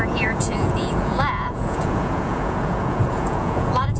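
Steady road and engine noise inside the cabin of a car moving at highway speed.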